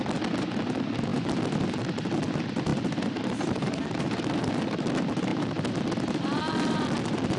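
A dense, loud fireworks barrage: many shells bursting in quick succession, their bangs and crackles blending into a continuous rumble. About six and a half seconds in, a short tone rises and falls over it.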